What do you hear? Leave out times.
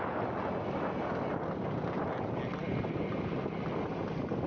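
Motorcycle engine running steadily while the bike is ridden, with wind buffeting the microphone.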